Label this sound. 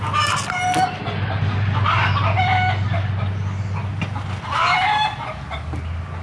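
chicken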